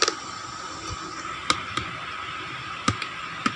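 A few scattered light clicks and taps of thin strips of steel saw blade being handled and marked, over a faint steady high-pitched hum.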